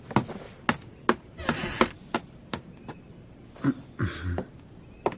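Footsteps on a wooden floor: a run of light, slightly uneven taps, two or three a second, with a brief soft rustle a little after three and a half seconds in.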